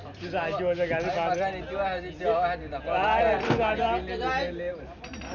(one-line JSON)
{"title": "Unnamed Road, الدمازين،، Ad Damazin, Sudan - Drinking tea in ed-Damazin", "date": "1987-04-14 15:02:00", "description": "Drinking tea in ed-Damazin. Almost everywhere you can drink tea on the streets of Sudan. Black tea or, like here, kirkede (hibiscus), hot or cold. Healthy and delicious.", "latitude": "11.80", "longitude": "34.35", "altitude": "485", "timezone": "Africa/Khartoum"}